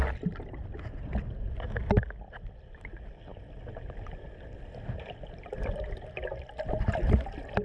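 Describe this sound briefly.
Muffled underwater sound of seawater sloshing and gurgling around a submerged action camera, with irregular knocks and a faint steady hum.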